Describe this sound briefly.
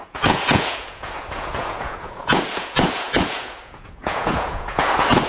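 Pistol-caliber carbine firing a USPSA stage: about two dozen shots in quick pairs and short strings, each with a brief ringing echo.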